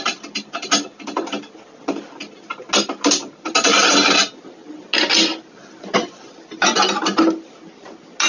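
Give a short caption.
Irregular clicks, knocks and scraping of plastic and metal circular-saw parts being handled and fitted: guard pieces set down, the blade and its flange nut put on the arbor.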